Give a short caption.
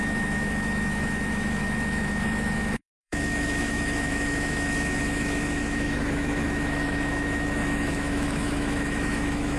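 Steady drone of an aircraft's engines heard from inside the cabin, a constant high whine over a low hum.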